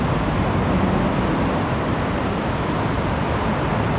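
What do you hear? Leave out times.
Steady city traffic noise, heaviest in the low end.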